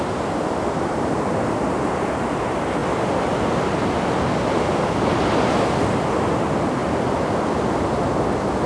Soundscapes > Nature
Beach Sunrise - Deep Rhythmic Waves Breaking on the Shore
Waves breaking on the shore while the sun greets the day (you have to imagine the last part, but trust me it happened). Recorded with a Zoom H2n in 4 channel surround mode
breaking-waves, seaside, waves, ocean, surf, splash, relaxing, wave